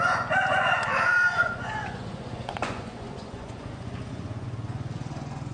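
A rooster crows once, a loud call of about two seconds that starts just after the beginning and trails off, over a steady low hum.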